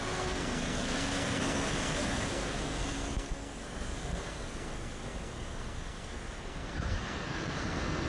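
Surf washing in a sea cave, a steady rushing that swells and eases, with two short knocks about three seconds in.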